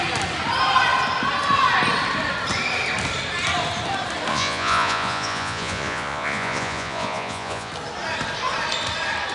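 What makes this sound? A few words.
buzzer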